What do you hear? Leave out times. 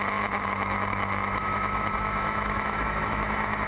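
2009 Kawasaki ZX-6R's inline-four engine running hard at track speed, its note holding mostly steady with the pitch sagging and climbing a little a few times, mixed with wind rush over the tail-mounted camera.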